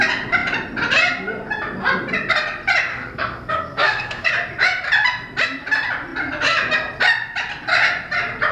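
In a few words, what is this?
parrot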